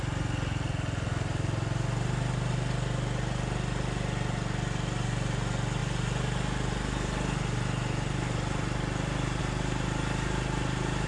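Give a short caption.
A motor vehicle's engine running steadily in a low, even drone as it travels along the road.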